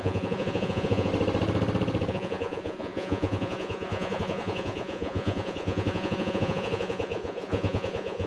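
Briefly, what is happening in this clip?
Royal Enfield Classic 500's single-cylinder engine running at low speed, its revs rising and easing several times with the throttle as the bike is ridden slowly, inside a covered concrete car park.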